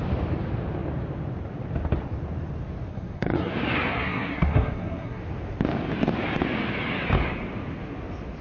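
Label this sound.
fireworks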